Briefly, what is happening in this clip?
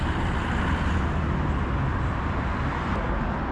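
Busy road traffic passing steadily: a continuous mix of engine and tyre noise, with no single vehicle standing out.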